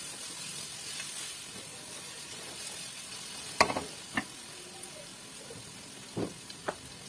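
Bell peppers, carrots and spring onions sizzling in oil in a non-stick wok, stirred with a silicone spatula: a steady hiss. A sharp knock comes about halfway through, followed by a few lighter knocks.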